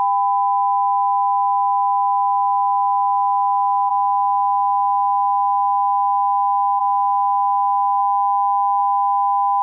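Broadcast line-up test tone sent with colour bars on a satellite TV feed: two pure tones sounding together, held steady at a constant pitch and level.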